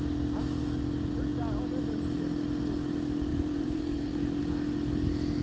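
A steady mechanical hum holding one pitch, with a low rumble underneath, like an idling engine or running machine, with faint voices in the background.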